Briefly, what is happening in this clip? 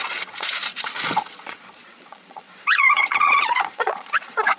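Protective plastic film being peeled off a red plexiglass cube, crinkling and rustling, with short high squeaks now and then.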